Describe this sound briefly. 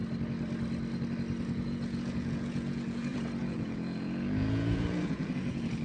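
Engine of the vehicle being ridden, running at a steady pitch.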